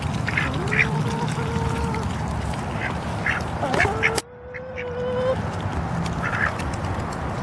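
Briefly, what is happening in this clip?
A small flock of domestic ducks feeding on corn kernels, giving short quacks and low calls now and then.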